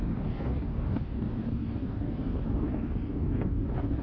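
Wind buffeting the microphone on the open deck of a moving passenger ferry, over the steady drone of the boat's engine and water rushing past the hull.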